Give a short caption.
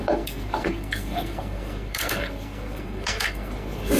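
Shell of a sauce-soaked braised egg crackling and peeling under plastic-gloved fingers.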